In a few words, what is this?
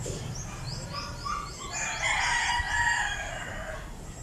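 rooster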